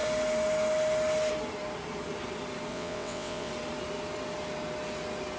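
Shark upright vacuum cleaner running over a tile floor: a steady rush of air with a steady whine. It is loudest at first and drops somewhat quieter about one and a half seconds in.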